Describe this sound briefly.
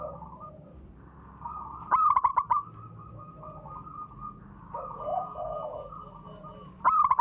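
Zebra dove (perkutut) cooing.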